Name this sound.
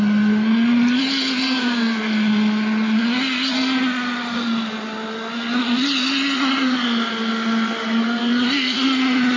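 concrete mixer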